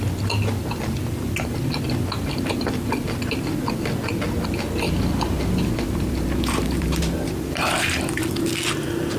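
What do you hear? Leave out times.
Close-up chewing of crispy battered fried mushrooms with chili sambal: crunching bites and chewing.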